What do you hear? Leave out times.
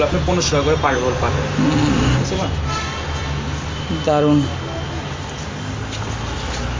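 A steady low traffic rumble with people talking in the background.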